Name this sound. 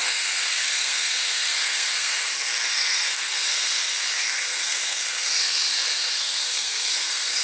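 heat gun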